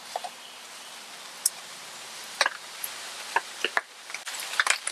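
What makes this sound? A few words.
wood fire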